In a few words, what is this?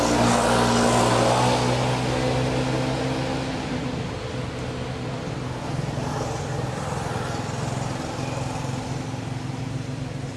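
vehicle engine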